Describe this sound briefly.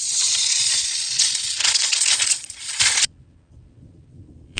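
A craft knife scratches along the clear plastic cover film of a diamond-painting canvas.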